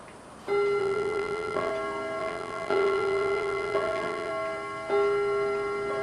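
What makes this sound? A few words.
chimes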